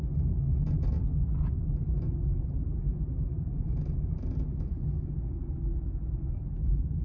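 Rebuilt police car driving down the street under power, a steady low engine and road rumble, with a few faint clicks or rattles along the way.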